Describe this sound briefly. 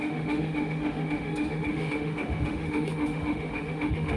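A steady hum with a fast, even pulse, as of a small motor running, with faint clicks here and there.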